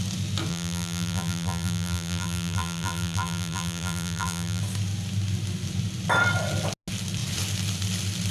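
Wooden spatula stirring soaked poha (flattened rice) into fried onions in a non-stick wok, with a steady sizzle, a low hum underneath and light ticks of the spatula against the pan. A louder scrape comes about six seconds in, and the sound cuts out for an instant just after.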